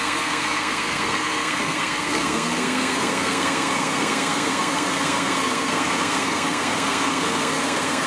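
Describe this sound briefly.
Komatsu PC200-8MO excavator's diesel engine running steadily during a blow-by pressure test.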